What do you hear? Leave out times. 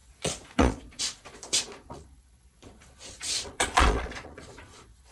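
Knocks and clatter of someone moving about and handling things in a home garage workshop.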